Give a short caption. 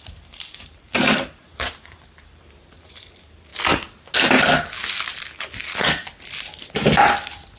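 Soft, fluffy slime being stretched and pulled apart by hand, giving irregular sticky tearing and crackling, with short sharp clicks in between.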